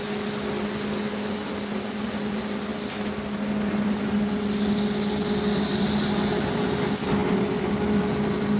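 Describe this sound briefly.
GT6/12 steel wire straightening and cutting machine running: a steady mechanical hum with a high-pitched hiss over it.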